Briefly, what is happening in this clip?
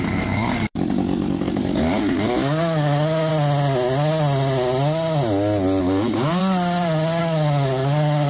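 Large Husqvarna two-stroke chainsaw running and cutting into a stump, its engine pitch repeatedly rising and falling as the throttle and load change.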